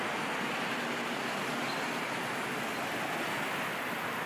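Steady traffic noise from a busy multi-lane road, with cars, buses and trucks passing.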